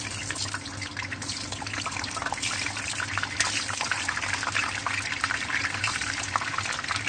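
Peeled hard-boiled eggs frying in hot oil in a wok: steady crackling sizzle of the oil as more eggs are added.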